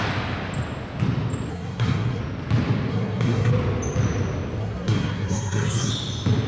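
Basketball game play: a ball bouncing repeatedly on a gym floor, with short high squeaks, typical of sneakers on a hardwood court, bunching up near the end.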